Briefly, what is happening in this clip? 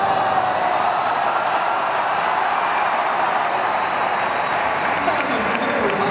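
Game sound on an indoor basketball court.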